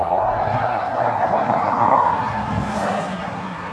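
A passing engine: a rushing noise that swells over about two seconds and then fades away as it goes by.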